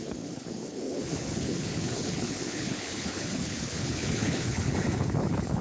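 Wind buffeting the phone's microphone while skiing downhill, a steady low rumble, over the hiss of skis sliding on groomed snow, which is brightest in the middle.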